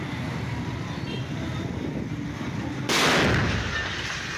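A single loud explosion about three seconds in, sudden and dying away over about a second, over a steady background din.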